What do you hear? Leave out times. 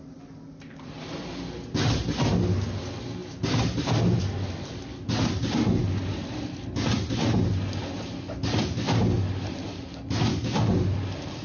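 Hookah aluminium foil rewinding machine running in repeated cycles.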